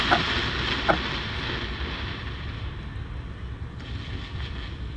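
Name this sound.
fireworks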